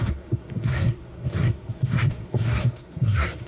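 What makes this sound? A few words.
vegetable peeler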